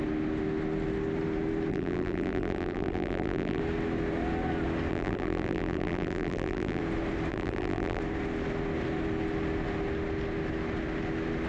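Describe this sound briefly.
Wind rushing over a bike-mounted camera's microphone at racing speed in a road-cycling pack.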